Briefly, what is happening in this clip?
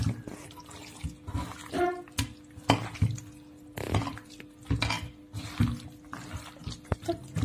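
A bare hand squishing and kneading chicken pieces through a thick wet spice marinade in a steel kadhai.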